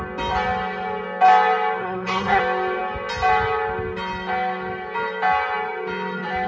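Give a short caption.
Church bells pealing.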